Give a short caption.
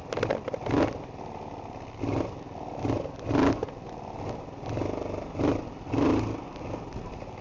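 Vog 260 scooter's Linhai 257cc single-cylinder engine running while riding, with uneven knocks and buffeting on the microphone.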